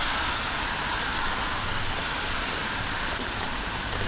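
Traffic noise on wet city streets: an even hiss of tyres on wet road over a low rumble.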